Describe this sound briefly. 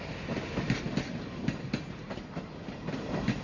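Streamlined passenger cars rolling past close by. Their steel wheels clack over the rail joints again and again above a steady rumble.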